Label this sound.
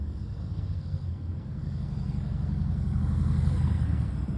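motorcycle engine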